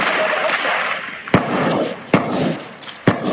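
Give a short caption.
Gunfire.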